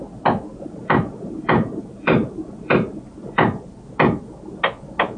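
A series of about ten short, sharp knocks, evenly spaced at roughly one and a half a second and coming closer together near the end.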